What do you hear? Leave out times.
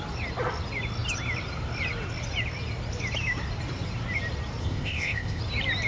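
Several songbirds chirping and singing in quick short notes.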